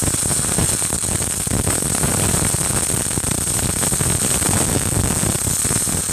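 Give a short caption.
Oerlikon 3000T MIG/MAG welding arc laying a bead on steel plate.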